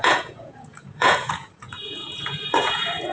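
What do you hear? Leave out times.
Spoon stirring raw chicken pieces in a floury, wet marinade in a stainless steel bowl.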